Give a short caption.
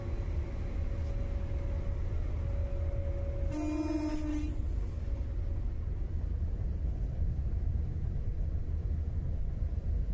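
Locomotive horn sounding four short blasts.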